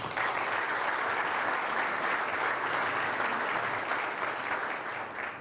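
Audience applauding, a dense patter of many hands clapping that starts at once and dies away near the end.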